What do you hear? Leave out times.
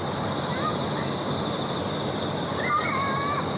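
Autumn insects, crickets among them, chirping in a steady high trilling chorus.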